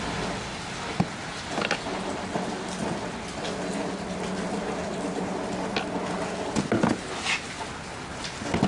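Hard plastic battery cover and screwdriver clicking and knocking as the cover is pried loose and lifted off the battery compartment, with two louder clusters of knocks in the second half, over a steady low hum.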